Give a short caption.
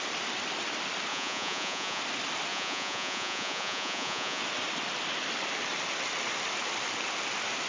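Loud rushing of a mountain stream close to the microphone, a steady roar of water with no pitch or rhythm.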